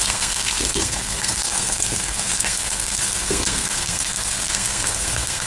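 Breaded Baltic herring frying in hot oil in a frying pan: a steady sizzle with many fine crackling pops as more pieces of fish are laid into the oil.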